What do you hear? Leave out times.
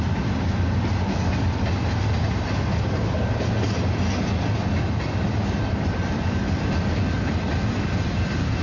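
Double-stack container well cars of a BNSF freight train rolling past: a steady, loud rumble of steel wheels on the rails.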